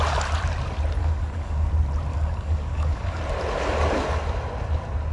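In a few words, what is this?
waves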